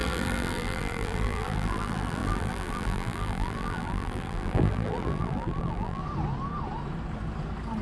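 A siren wailing in quick rising-and-falling cycles, about two a second, over the low rumble of the car's engine and traffic heard from inside the car. There is a single thump a little before the middle.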